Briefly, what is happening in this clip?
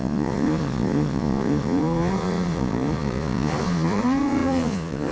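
Two-stroke snowmobile engine revving up and down over and over as the sled ploughs through deep, soft powder.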